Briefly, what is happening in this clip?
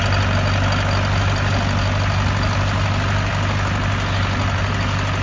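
Fordson Power Major tractor's four-cylinder engine running steadily as it pulls a mounted plough through the soil.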